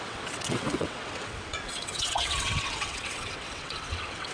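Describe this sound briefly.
Handling of camp cooking gear.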